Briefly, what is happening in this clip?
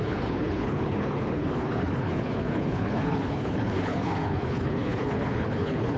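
A field of dirt-track modified race cars running laps, their V8 engines under throttle. The engines blend into one steady, continuous sound that does not let up.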